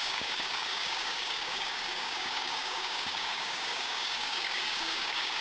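Small waterfall spilling over a rock ledge into a pool: a steady rush of falling water.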